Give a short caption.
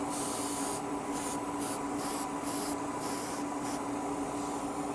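Airbrush spraying paint in many short hissing bursts, the trigger pulled and released again and again for light passes, over a steady motor hum.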